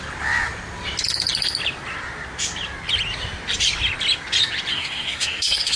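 Small caged parrots, lovebirds and budgerigars, chirping in rapid high trills. A long run of chirps comes about a second in and another near the end, with scattered chirps between.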